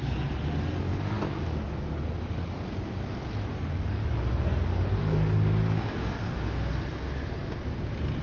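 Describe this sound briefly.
Slow city traffic: cars passing close by at low speed with their engines running.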